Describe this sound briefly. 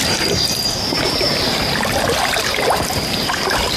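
Kayak paddling: double-bladed paddle blades dipping and dripping in the water with small splashes and knocks, stroke after stroke.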